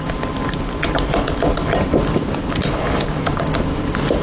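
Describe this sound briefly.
Spatula mixing melted chocolate into chestnut cream in a glass bowl.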